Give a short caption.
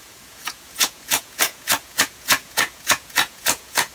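A deck of tarot cards being shuffled by hand, overhand.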